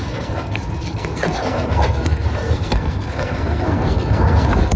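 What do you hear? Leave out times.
Mountain bike rolling over rough ground.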